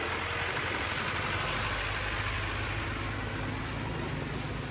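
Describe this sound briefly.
Hoa Mai light dump truck's diesel engine, loaded with sand, running at low speed, heard from close behind.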